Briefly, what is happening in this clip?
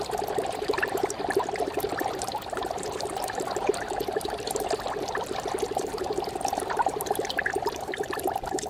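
Steady aquarium water bubbling and trickling from the tank's filter and aeration, a continuous hiss with many small pops.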